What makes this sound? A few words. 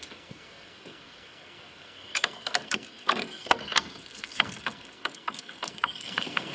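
padlock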